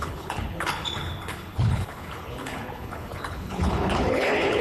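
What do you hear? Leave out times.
Table tennis ball clicking off bats and table in a short rally.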